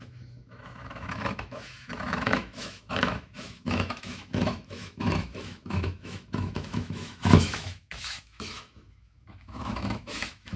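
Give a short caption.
Large tailor's scissors cutting through doubled pattern paper: a long run of quick crunching snips, with the paper rustling as it is turned and a couple of brief pauses.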